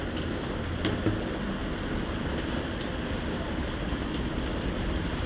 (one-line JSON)
{"title": "En terrasse, jour de pluie / Cornimont, France - En terrasse, jour de pluie.", "date": "2012-10-12 11:00:00", "description": "Dans le cadre de l’appel à projet culturel du Parc naturel régional des Ballons des Vosges “Mon village et l’artiste”.", "latitude": "47.96", "longitude": "6.84", "altitude": "513", "timezone": "Europe/Paris"}